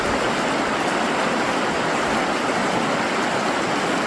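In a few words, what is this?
river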